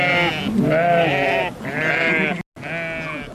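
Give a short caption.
Sheep bleating, several wavering calls overlapping one after another.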